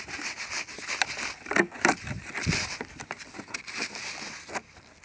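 Blue plastic toy rake and scoop scraping and digging through dry, crumbly soil. A series of scrapes, with the loudest strokes about one and a half seconds in.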